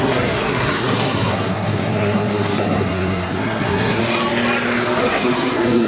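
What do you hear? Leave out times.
Engines of a pack of compact pickup race trucks running hard together at once, their pitches rising and falling as they race.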